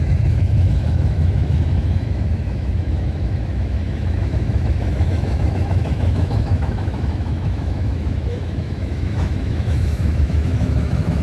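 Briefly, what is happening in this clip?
Freight train's tank cars and covered hoppers rolling past on steel wheels, a steady rumble on the rails.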